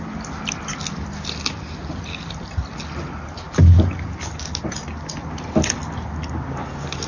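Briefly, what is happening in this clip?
Eating roast lamb by hand: quiet chewing with small clicks as meat is pulled from the bone.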